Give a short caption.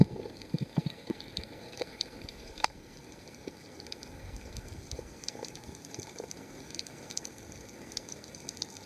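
Underwater reef ambience: a dense, continuous crackle of snapping shrimp heard through an underwater camera.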